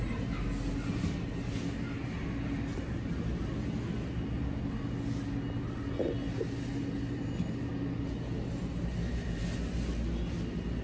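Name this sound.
machine hum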